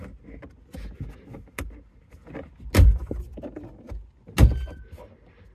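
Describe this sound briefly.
Plastic dash trim clips snapping loose as an upper dashboard panel is pried up by hand.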